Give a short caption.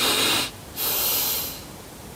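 A person sniffing the peel of a clementine held at the nose.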